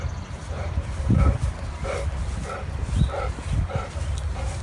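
A large dog panting in short, even puffs, about two a second. There are a couple of dull low thumps, the louder one about one and a half seconds in.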